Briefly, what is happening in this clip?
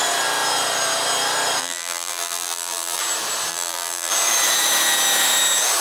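DeWalt rotary polisher spinning a white flannel airway buffing wheel at about 2200 RPM against an aluminum snowmobile tunnel in a finishing pass: a steady motor whine over the rush of the wheel on the metal.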